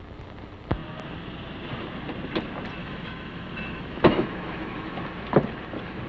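Steady hiss of an old film soundtrack with a few sharp pops and clicks, about one, two and a half, four and five and a half seconds in.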